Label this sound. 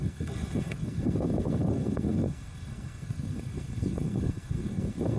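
rifle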